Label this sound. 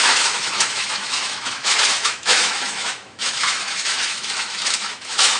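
aluminium foil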